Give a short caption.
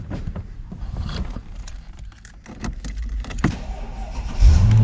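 A few clicks and knocks from the cabin.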